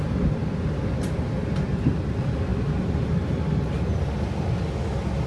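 Steady low rumble of a city bus heard from inside the passenger cabin: engine and road noise, with two faint rattling clicks about one and a half seconds in.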